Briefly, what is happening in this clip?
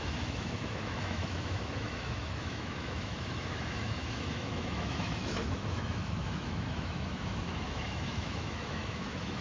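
Intermodal freight train of double-stack container and trailer well cars passing at speed: a steady rumble of steel wheels on rail.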